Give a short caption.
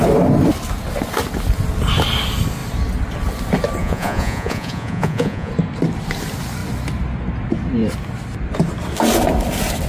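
Scattered knocks, scrapes and gravel crunching as a heat pump's outdoor unit is pushed into place on its plastic pad and levelled on its riser feet.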